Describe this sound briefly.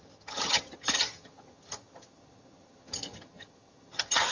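Mechanical clicks and clacks from a Kiev 15 TEE SLR camera body being worked by hand: sharp clicks, some in quick pairs or clusters, with quiet gaps between them.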